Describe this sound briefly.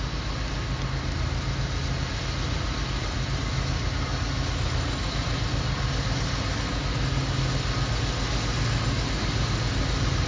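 Diesel locomotive engines running with a steady low drone, growing gradually louder.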